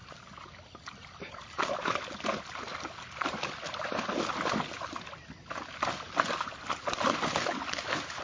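Big fish thrashing in shallow water inside a seine net being gathered by hand, throwing up repeated splashes. The splashing is lighter at first and gets busy from about one and a half seconds in.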